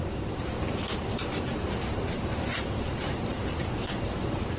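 Thin glossy children's playing cards handled on a pile on a wooden table: faint sliding, with about four light clicks as cards are picked up and laid down.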